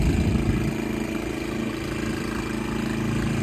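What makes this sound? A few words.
irrigation mover engine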